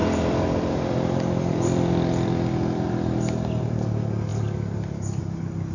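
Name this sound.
vehicle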